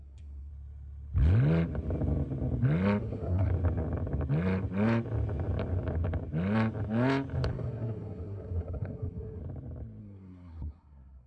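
BMW G87 M2's twin-turbo inline-six idling, then revved hard about six times in quick succession, mostly in pairs, through a Fi Exhaust valvetronic cat-back with the exhaust valves open. It then settles back to idle.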